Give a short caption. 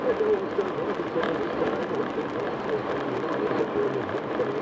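Steady road and tyre noise inside a car cruising at highway speed, with a faint radio voice running underneath.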